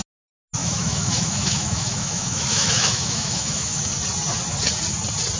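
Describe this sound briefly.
Steady outdoor background noise.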